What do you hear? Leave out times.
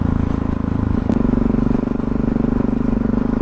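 Supermoto motorcycle engine running at a steady cruise, heard from a helmet-mounted camera.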